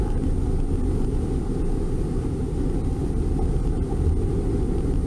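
Steady low rumble of a car being driven, heard from inside the cabin: engine and tyre road noise.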